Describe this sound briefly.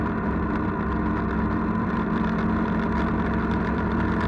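A vehicle's engine running at a steady speed while cruising along the road, a continuous hum of several even tones.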